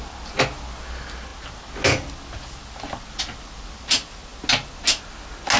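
About seven sharp clicks at uneven intervals, the loudest about two seconds in and just before the end: the ignition key switch of a Zontes Tiger 125cc motorcycle being turned through its off, ignition-on and lights-on positions to test the repaired switch.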